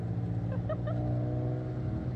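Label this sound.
tuk-tuk engine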